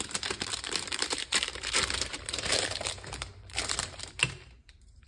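Plastic packaging crinkling and rustling as it is handled and pulled open, with a few sharper crackles; it dies down about four and a half seconds in.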